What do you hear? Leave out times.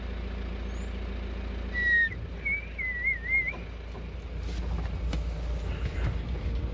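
Vehicle engine idling steadily.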